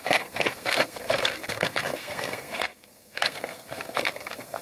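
A cardboard toy box being handled and worked open by hand: irregular scraping, rubbing and small clicks and taps, with one sharp click just before three seconds in, followed by the sound cutting out completely for about half a second.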